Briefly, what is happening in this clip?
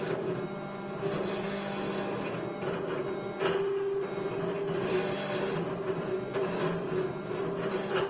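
K40 CO2 laser cutter's stepper motors driving the laser head back and forth, a steady motor whine that stops, starts and changes pitch with each move, over the rushing noise of the exhaust fan.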